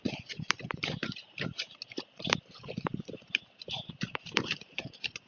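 Irregular footsteps and scuffs of people in rubber boots walking down a steep dirt-and-rock forest path, with short crunches and knocks of uneven strength and leaves brushing against them.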